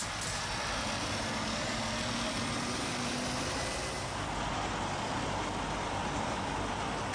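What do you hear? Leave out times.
Heavy diesel trucks, Scania and Renault lorries, running steadily as they pull slowly past one after another.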